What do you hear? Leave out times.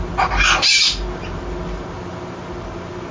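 Blue-crowned conure screeching.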